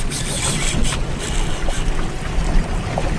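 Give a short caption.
Boat engine idling with a steady low hum.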